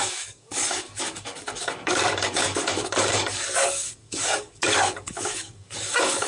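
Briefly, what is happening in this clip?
Wooden spatula stirring and scraping gram flour around a kadhai as the besan roasts in ghee, in repeated, irregular strokes against the pan.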